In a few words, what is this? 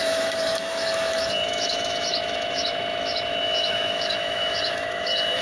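RC excavator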